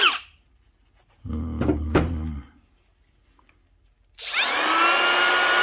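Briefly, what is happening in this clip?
Milwaukee M18 FUEL cordless trim router running free with no load.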